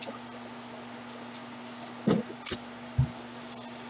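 Trading cards being handled and flipped through by hand: a few soft clicks and taps, with two sharper clicks a little after two seconds in and a dull tap just after three, over a steady faint hum.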